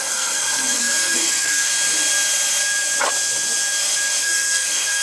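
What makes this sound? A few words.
cordless drill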